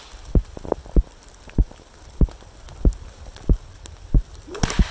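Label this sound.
dripping water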